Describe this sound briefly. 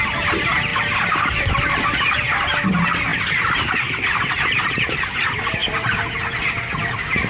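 A large flock of broiler chickens chattering and clucking continuously, many short calls overlapping into a steady din.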